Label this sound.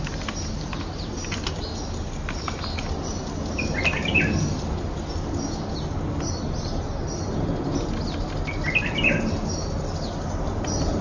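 bird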